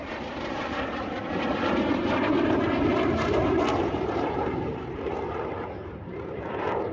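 Blue Angels F/A-18 Super Hornet jets flying past, their jet engine noise swelling to its loudest around three seconds in, then fading.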